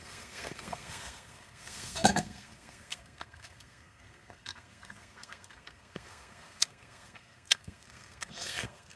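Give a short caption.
A metal spoon scraping and clinking in a metal camping pot of cooked rice, with several sharp clicks of utensils knocking on metal between short stretches of scraping.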